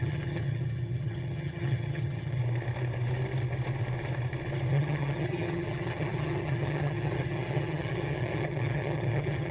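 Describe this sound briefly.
Legends race car's Yamaha four-cylinder motorcycle engine running loud and fairly steady, its pitch wavering only slightly, heard from inside the car's cockpit.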